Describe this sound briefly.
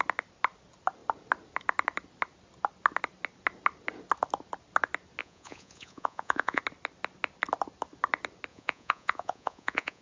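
Mouth clicks made with the tongue and lips close to the microphone, in quick runs whose pitch rises and falls, with short pauses between runs.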